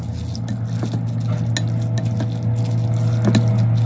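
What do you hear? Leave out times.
Kitchen handling sounds as instant noodles are plated and topped in a ceramic bowl.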